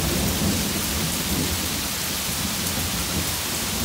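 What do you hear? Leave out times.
Steady rain falling, with thunder rumbling on and off.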